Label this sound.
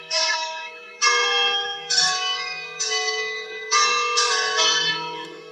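church bell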